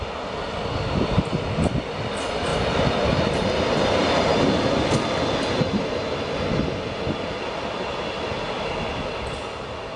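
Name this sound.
electric locomotive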